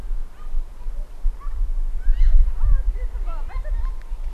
Soundscapes > Nature
children playing in the lake
children in the lake playing
children, field-recording, river, water